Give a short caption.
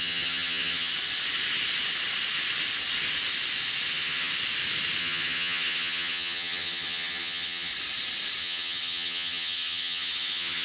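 Zip-line trolley pulleys running along the steel cable at speed: a steady high hiss.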